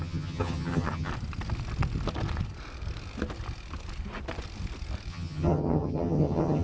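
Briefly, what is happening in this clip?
Rocky Mountain 790 MSL mountain bike riding down a dry, stony dirt trail: tyres rolling over dirt and loose stones, with short knocks and rattles from the bike over bumps. Wind rumbles on the camera's microphone throughout.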